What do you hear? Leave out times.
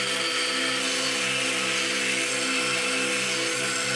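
Angle grinder with a thin cut-off disc cutting through steel, running steadily at speed with a loud grinding hiss.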